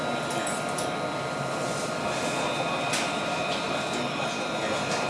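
Montpellier line 1 tram running, heard from on board: a steady rumble of wheels on rail. A thin steady whine comes in about two seconds in, and there are a few light clicks.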